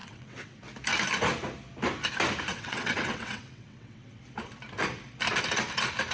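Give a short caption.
Metal parts inside a 4L60E automatic transmission case clattering and scraping as they are worked loose by hand and with a screwdriver, in four or so irregular bursts of clicks and rattles. A stubborn internal part is being worked free.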